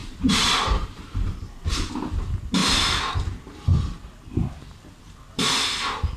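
Heavy breathing of a para kettlebell lifter pressing a 16 kg kettlebell one-handed: three loud, forceful exhales about a second long, a few seconds apart, with quieter breaths between them.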